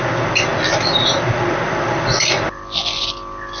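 Flat metal spatula stirring pointed gourd and potato pieces through a milky gravy in a metal kadai: soft scraping, with a couple of sharp clinks against the pan. The sound drops to near silence about two-thirds of the way through.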